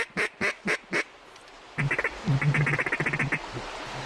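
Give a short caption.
Mallards quacking: quick runs of short, evenly spaced quacks.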